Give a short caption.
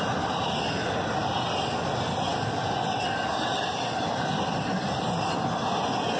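Double-stack intermodal freight cars rolling past close by: a steady roar of steel wheels on rail, unbroken and even in level.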